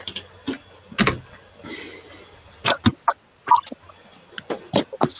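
Irregular clicks and taps from a computer keyboard and mouse, loudest in the second half, with two brief soft rustles.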